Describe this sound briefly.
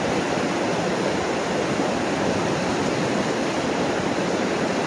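Mississippi River water rushing steadily over a line of rock rapids, a constant, even whitewater noise.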